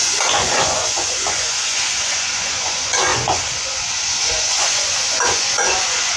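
Minced meat sizzling in a frying pan for a ragù, with a steady hiss throughout. A utensil stirring it knocks against the pan four times: once early, once about three seconds in, and twice between five and six seconds.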